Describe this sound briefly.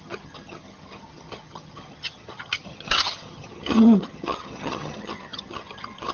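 Close-up crunching and chewing of deep-fried crispy chicken skin: a run of sharp, crackling bites.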